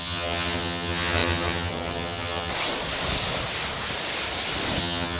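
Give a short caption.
Wind rushing over the camera microphone while a snowboard's edges scrape and carve through snow on a fast run down the mountain.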